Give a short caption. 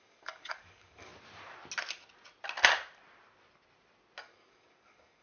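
Dog working a Trixie level 2 plastic treat puzzle board: scattered clicks and knocks of the plastic pegs and lids as it noses them, with chewing of the treats in between.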